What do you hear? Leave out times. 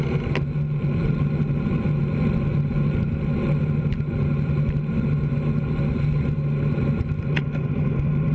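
Steady, loud rumble of wind and road noise on a bicycle-mounted action camera riding fast, with a few sharp clicks from bumps in the road.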